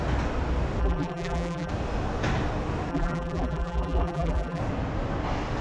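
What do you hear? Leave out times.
Steady low rumbling background noise with a hiss over it, broken by a few faint short clicks.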